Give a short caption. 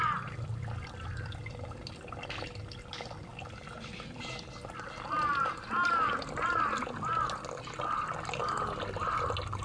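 A crow cawing.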